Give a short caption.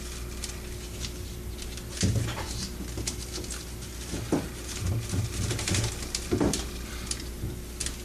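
Jute twine being wound by hand around the dry twig bristles of a cinnamon broom: faint rustling with scattered small clicks and crackles of twigs, over a low steady hum.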